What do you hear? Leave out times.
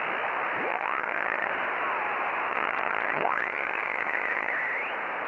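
Radio receiver static: a steady, narrow, muffled hiss like single-sideband shortwave audio, crossed by whistles that slide up and down in pitch as if the dial were being tuned across signals.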